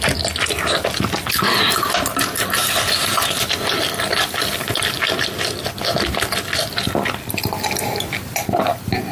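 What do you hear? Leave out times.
Close-miked eating sounds.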